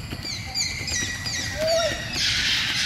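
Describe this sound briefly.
Background birdsong.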